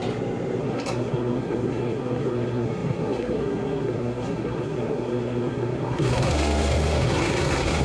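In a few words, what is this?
sewing machine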